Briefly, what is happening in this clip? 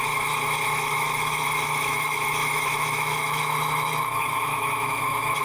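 Motorcycle engine running at steady revs over a constant rush of wind and road noise, picked up by a camera mounted low on the bike beside the footpeg.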